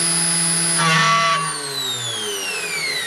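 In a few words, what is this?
milling machine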